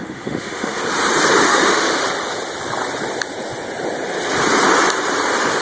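Small waves lapping and washing in the shallows of a calm sea at a sandy beach, the wash swelling and easing twice.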